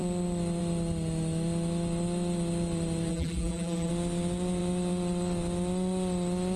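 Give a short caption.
Quadcopter's four brushless motors (DJI 920KV) and propellers whining steadily in flight, heard close from the onboard camera.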